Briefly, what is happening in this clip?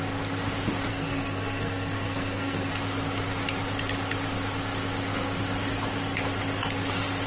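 Small, sparse clicks and taps of an Allen key and a 3D-printed plastic idler body being handled as an axle is forced into it, over a steady low hum.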